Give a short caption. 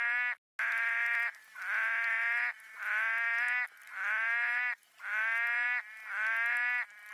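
A frog calling.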